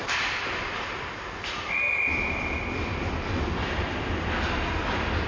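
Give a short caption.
Two sharp clacks of hockey stick and puck.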